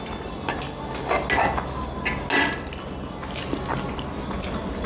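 Tableware clinking: a spoon and bowls knocking against plates on the table. There are several light clinks, and the loudest, about two and a half seconds in, rings briefly.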